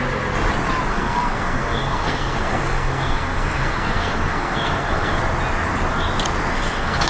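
Novitec-tuned Ferrari 812 Superfast's V12 idling with a steady low hum, while birds chirp in the background.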